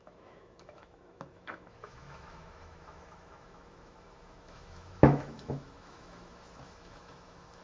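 Kimchi pancake batter frying in hot oil in a nonstick pan: a faint steady sizzle that starts about one and a half seconds in. A few light clicks of a spoon come first, and a sharp spoon knock with a smaller one just after comes about halfway through.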